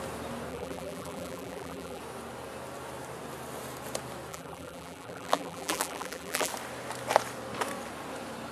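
Honeybees buzzing at an open hive, a faint steady hum. From about four seconds in, a few sharp clicks and scrapes as a metal hive tool pries at the wooden frames.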